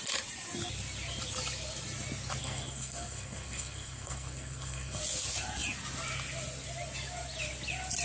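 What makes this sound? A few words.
plastic lid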